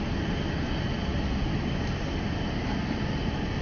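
Steady low rumbling background noise with no clear source, with a faint snip of haircutting scissors about two seconds in.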